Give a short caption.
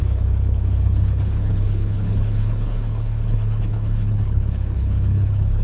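Sailboat's inboard diesel engine running steadily, heard from inside the cabin as a low hum, its speed worked with the throttle lever to get past a vibration; the pitch shifts slightly a few times.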